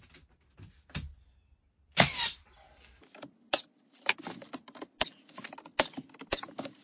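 Sharp knocks and light metallic clinks from tools and wood being handled while paneling. One louder hit comes about one and a half seconds in, followed by a run of quick clicks about every half second.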